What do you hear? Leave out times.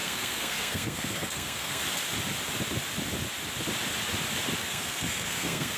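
Typhoon winds and heavy rain: a steady hiss of downpour with strong gusts buffeting the microphone.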